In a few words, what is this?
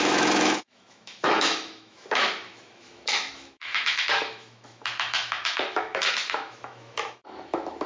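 power tools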